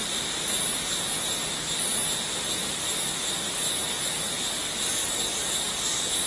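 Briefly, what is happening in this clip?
Tropical rainforest insect chorus: a dense, rapid high-pitched pulsing chirr.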